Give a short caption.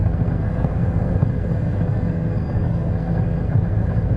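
Bell 407GXi helicopter in cruise flight heard from inside the cockpit: the main rotor and its Rolls-Royce M250 turboshaft engine make a steady, loud, deep rumble with a faint high whine above it.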